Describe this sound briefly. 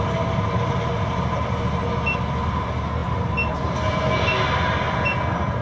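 Steady low rumble and rushing noise inside a high-speed elevator cab climbing One World Trade Center.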